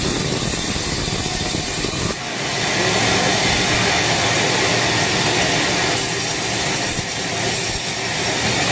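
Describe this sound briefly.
Band sawmill running, its blade cutting lengthwise through an old weathered teak log with a steady rasping noise.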